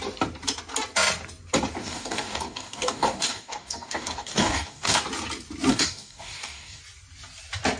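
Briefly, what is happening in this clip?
Irregular plastic clicks, taps and clattering as an HP DeskJet Ink Advantage inkjet printer is unscrewed and its plastic casing is handled and lifted off.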